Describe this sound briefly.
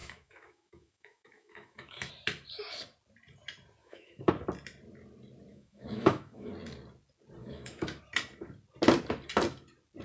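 Plastic Lego parts being handled and pressed onto a toy car: a string of irregular clicks and knocks.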